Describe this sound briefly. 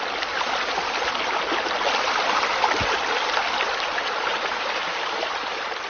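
Steady splashing of water pouring from pool water features (bowl scuppers and sheer descents) into a swimming pool.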